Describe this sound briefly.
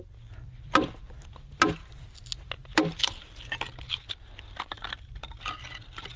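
A hatchet splitting kindling on a chopping log, a series of irregular sharp knocks.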